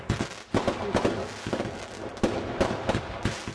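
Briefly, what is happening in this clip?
Fireworks going off.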